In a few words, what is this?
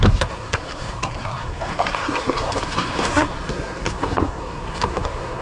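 water splashing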